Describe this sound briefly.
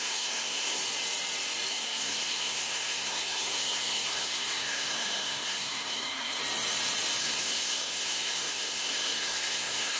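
Automatic wood lathe turning wooden blanks: a steady, loud hiss of the cutter shaving the spinning wood, over a high steady machine whine.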